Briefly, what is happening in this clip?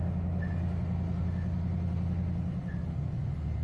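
Cabin sound of a 3000-class diesel-electric railcar: the diesel engine drones steadily under power.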